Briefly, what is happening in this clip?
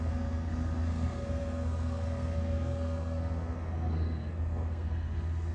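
Diesel engine of a KR220C rotary drilling rig running steadily under load with a deep drone as the Kelly bar hoists the soil-filled auger out of the bore.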